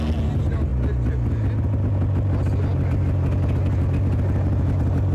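Ski-Doo snowmobile engine running steadily under way, a loud low drone heard from the seat.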